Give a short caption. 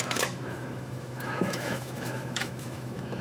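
Irregular metallic clicks and taps of nuts, washers and a hand wrench as mounting nuts are started and tightened, over a steady low hum.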